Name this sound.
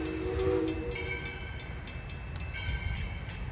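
steam whistle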